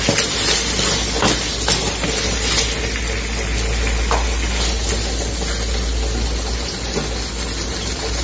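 Beef pieces and onions frying and sizzling in oil in a karahi while a spatula stirs them. A few sharp clicks of the spatula against the pan, the loudest about a second in.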